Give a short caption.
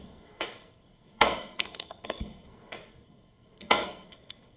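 Socket ratchet clicking in short runs as the bolts of a pressure washer pump's aluminium housing are snugged down, among irregular sharp metal knocks of the pump and tools being handled.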